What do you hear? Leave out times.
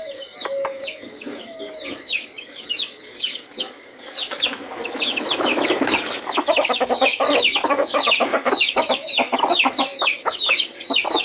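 Month-old chicks peeping in rapid, continuous high cheeps while they and the hen peck at rice on concrete, with a few sharp taps.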